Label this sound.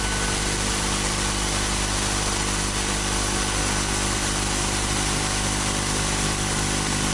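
hum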